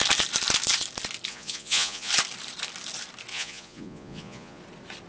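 Crinkling of a foil trading-card pack wrapper being handled and opened, a dense run of crackles for the first few seconds that thins out to a faint rustle.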